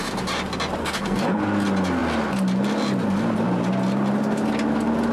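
Rally car engine heard from inside the cockpit, its pitch dropping and climbing again twice as the driver changes gear, then running at a steady pitch.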